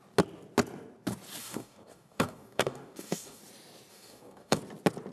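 A hammer tapping a cardboard template against a car seat's mounting studs to punch holes in it: a series of sharp, irregular knocks.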